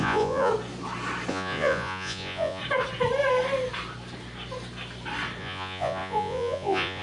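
Rough Collie puppy giving a string of short whines and whimpers while play-fighting with a cat.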